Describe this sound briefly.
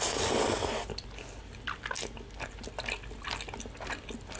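Close-up eating sounds of cheese tteokbokki: soft, wet chewing and mouth clicks on chewy rice cakes.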